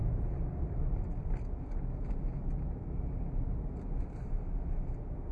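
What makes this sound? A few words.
power liftgate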